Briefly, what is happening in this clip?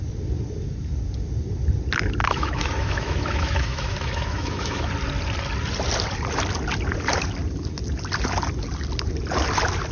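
Shallow floodwater swirling and draining down a street drain through a small whirlpool.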